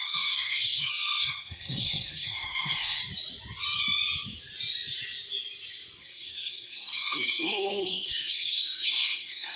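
Many small aviary birds chirping and calling at once in a busy, continuous chorus. Light tapping, a spoon working at the neck of a plastic bottle, runs from about two to five seconds in.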